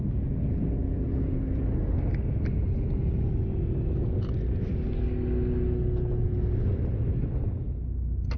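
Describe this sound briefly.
Boat engine running as a steady low rumble.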